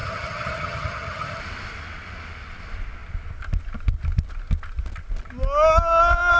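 Wind rushing over the microphone of a paramotor pilot gliding in low. From about three and a half seconds in come a run of thumps and scuffs as his feet touch down and run on the ground. Near the end a long, rising, then held cheering yell begins.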